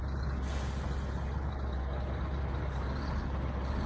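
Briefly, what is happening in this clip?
Heavy diesel earthmoving machinery running steadily with a deep rumble.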